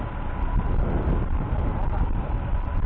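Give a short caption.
1997 Massey Ferguson 6170's 6.0-litre six-cylinder diesel engine running loudly as the tractor drives past close by, a steady low rumble.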